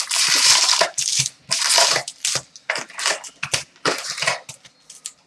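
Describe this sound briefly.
A cardboard hobby box of hockey card packs being opened and its wrapped packs pulled out and stacked on a glass counter: irregular crinkling, rustling and sharp crackles of cardboard and pack wrappers.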